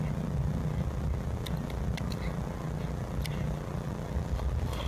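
Nova Scotia duck tolling retriever gnawing a stick, a few sharp cracks of teeth on wood, over a steady low rumble.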